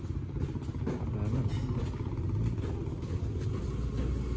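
Motorcycle engine running steadily at a low, even rumble.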